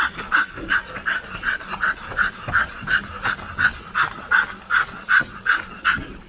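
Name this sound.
dog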